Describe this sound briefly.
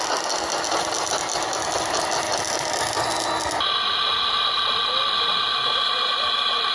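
RC model tracked loader, a CAT 963B replica, driving, with a rapid whirring clatter from its drive and tracks that grows louder.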